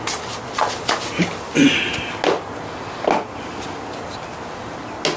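Handling of a scooter's plastic body panels and parts: a string of sharp knocks and clicks at uneven intervals, with a short scrape about two seconds in and the loudest knock a little past three seconds.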